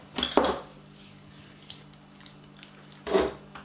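Dijon mustard jar being handled while fingers scoop the mustard out and smear it on a table: two short clatters with a wet squish, about half a second in and again near the end, over a steady low hum.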